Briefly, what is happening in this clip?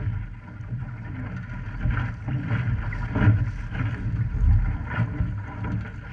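Wind buffeting the microphone over the rush and splash of water along a sailing OK Dinghy's hull as it sails at speed throwing spray.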